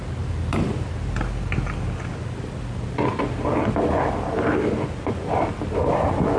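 Plastic spoon stirring thick chocolate rice porridge (champorado) in a cooking pot. The stirring makes soft, wet scraping, with a sharp tap about half a second in and a few lighter ticks after it. More stirring sounds come in short patches through the second half.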